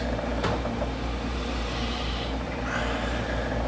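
A man softly sniffing a glass of beer to take in its aroma, a quiet noisy breath swelling about two seconds in, over a steady low room hum.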